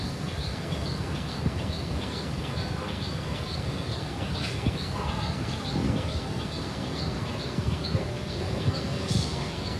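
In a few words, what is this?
bird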